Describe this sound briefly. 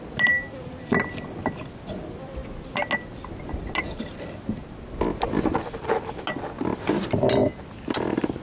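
Irregular sharp clinks of glass jars and a metal spoon knocking against glass as cucumbers are packed into jars.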